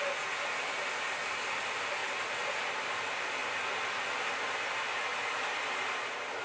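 Record Power BS350 14-inch bandsaw running with its dust extraction, a loud, steady, hiss-like machine noise, as the blade cuts through a square timber pen blank fed on the mitre fence. The noise eases slightly near the end.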